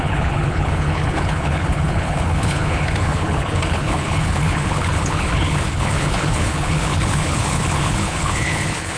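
A puri deep-frying in hot oil in a metal pan: a steady sizzle while the dough is pressed and puffs up, with a few short clicks.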